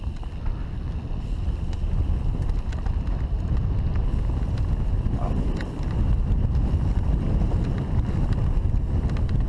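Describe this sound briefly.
Mountain bike riding fast down a dirt forest trail, heard as a loud steady rumble of wind buffeting the action camera's microphone and of tyres on the ground, with an occasional sharp click or rattle from the bike.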